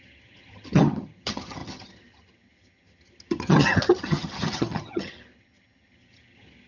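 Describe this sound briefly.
Handling noise from unpacking metal soup cans.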